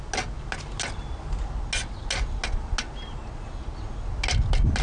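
Metal spoon clinking and scraping against the side of a camping-stove pan while stirring baked beans: a string of sharp, irregular clinks. A low rumble swells near the end.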